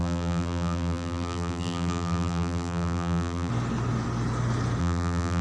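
Steady low mechanical hum, like a nearby engine running, throughout. Just before the end a cat gives a short, high meow.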